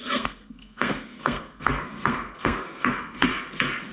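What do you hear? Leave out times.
Food prep on a plastic cutting board: irregular sharp knocks and taps of a knife and cubed yellow squash on the board.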